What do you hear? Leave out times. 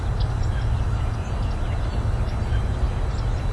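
Steady low outdoor rumble with faint, scattered bird calls from across the water.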